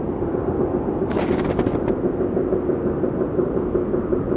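A zipper on a camping backpack being pulled open in one quick stroke, a rapid run of fine clicks lasting under a second, about one and a half seconds in. A steady low background rumble continues underneath.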